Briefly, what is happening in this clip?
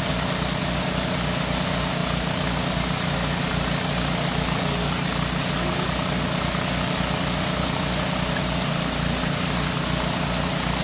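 The engine driving a large water pump runs steadily with an even, rapid firing beat, and water rushes out of the pump's outlet.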